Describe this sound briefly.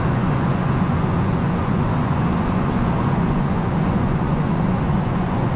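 BMW F30 3 Series engine accelerating hard.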